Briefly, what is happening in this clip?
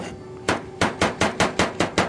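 Chef's knife slicing fresh mushrooms on a cutting board.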